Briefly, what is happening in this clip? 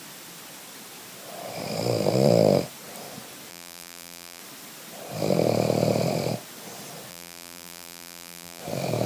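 Slow, regular snoring.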